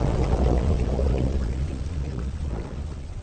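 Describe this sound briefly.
Rolling thunder with rain.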